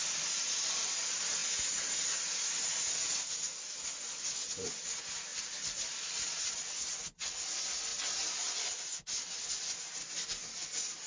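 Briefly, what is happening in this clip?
Kärcher steam cleaner's narrow point-jet nozzle blasting steam onto limescaled stainless steel.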